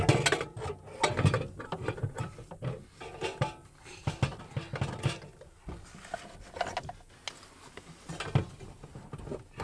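Irregular clicks, knocks and rattles of hands fitting a Suzuki Samurai's engine computer: the unit pushed up into its place and its two wiring plugs snapped in.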